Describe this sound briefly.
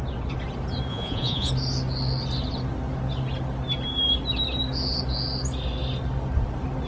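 Small songbirds chirping and calling over and over in short high phrases, over a steady low hum.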